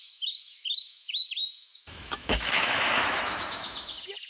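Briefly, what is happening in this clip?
Forest birdsong, rapid repeated chirps.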